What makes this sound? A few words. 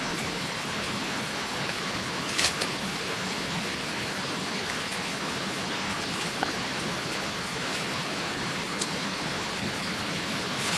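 stream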